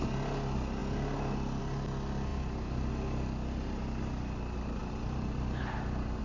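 ATV engine running steadily, holding an even speed.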